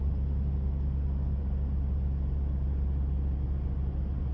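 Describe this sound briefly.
Steady low drone of a car on the move, heard from inside the cabin.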